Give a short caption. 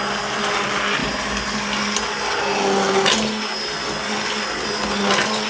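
Stick blender running on low speed, its motor humming steadily as it purées chunky stewed tomatoes in a stainless steel pot.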